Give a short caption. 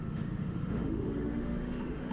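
KTM RC 200's single-cylinder engine running under way, its pitch falling and rising again several times as the rider eases off and gets back on the throttle through the bends. Wind rushes steadily on the microphone.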